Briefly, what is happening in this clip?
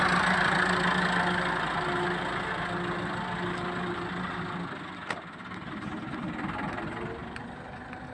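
Massey Ferguson 385 tractor's diesel engine running steadily as it hauls a heavily loaded trolley past.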